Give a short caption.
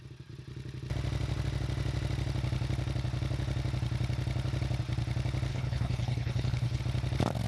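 Yamaha Tracer 7's 689 cc parallel-twin breathing through a MIVV Speed Edge full exhaust.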